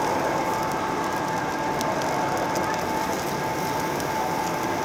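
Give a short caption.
Garlic cloves, onion and mushroom sizzling on a tabletop Korean barbecue grill plate as a steady hiss.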